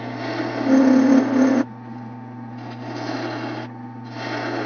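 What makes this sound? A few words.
wood lathe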